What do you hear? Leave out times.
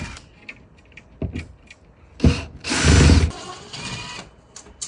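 DeWalt 20V cordless drill/driver running in several short bursts, backing screws out of an ambulance's metal roof rail and gutter, with quiet gaps between the runs.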